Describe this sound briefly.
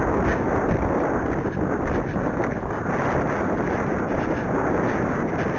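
Wind buffeting the microphone as the horse moves at speed, a steady rushing rumble, with the horse's movement mixed in underneath.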